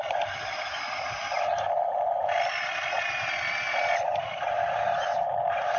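Electric motors of an RC model excavator whining as the boom and arm lift a bucket of mud, the steady mid-pitched whine starting and stopping several times as each control is worked.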